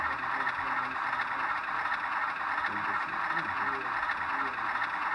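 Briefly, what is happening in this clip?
Indistinct voices of people talking under a steady hiss.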